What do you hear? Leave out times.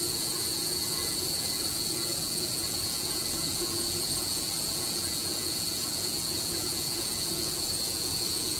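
Tissue paper rewinding machine running with a steady high-pitched whine over a lower hum.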